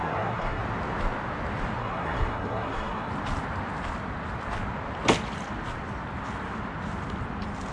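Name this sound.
footsteps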